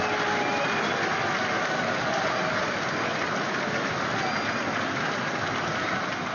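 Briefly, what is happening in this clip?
A sumo arena crowd applauding a bout's winner with dense, steady clapping and a few scattered voices.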